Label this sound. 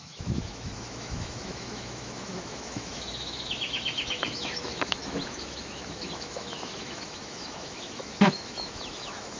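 bird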